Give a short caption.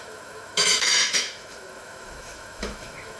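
Kitchenware being handled: clinks and clatters in three short bursts.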